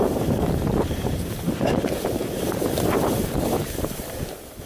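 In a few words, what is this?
wind noise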